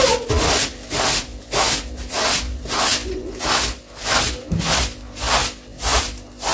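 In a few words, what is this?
broom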